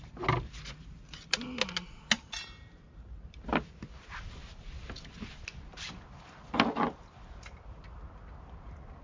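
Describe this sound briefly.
Handling noises on a small boat: scattered clicks and knocks of fishing gear and footing on the deck.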